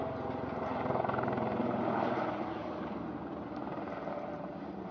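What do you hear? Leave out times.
Airbus EC120B helicopter flying aerobatics: its single turboshaft engine and rotor run continuously.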